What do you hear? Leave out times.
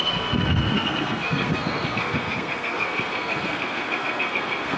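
Japanese bush warbler (uguisu) singing: a long whistled note that slides down.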